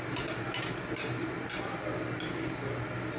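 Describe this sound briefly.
Thick cake batter poured from a blender jar into an aluminium baking pan: many irregular light clicks and ticks over a steady low hum.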